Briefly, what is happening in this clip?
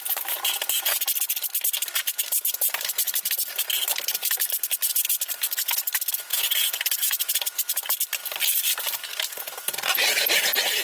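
Fast-forwarded steel trowel scraping and combing thinset mortar across an uncoupling mat: a dense, rapid run of scratches and clicks.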